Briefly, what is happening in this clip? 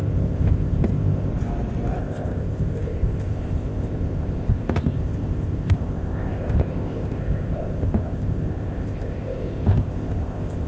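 Steady low background hum with a few sharp light clicks scattered through it and faint, indistinct voices now and then.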